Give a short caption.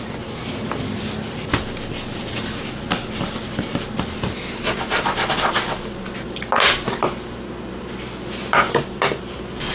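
Handling sounds while cutting English muffin dough: a round cutter pressed through the dough and scraping and rubbing on a floured wooden board, with scattered sharp knocks.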